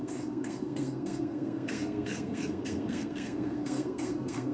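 Steel wire brush scrubbing back and forth over a hot, freshly twisted steel bar, rasping off the forge scale at about three strokes a second, over a steady low hum.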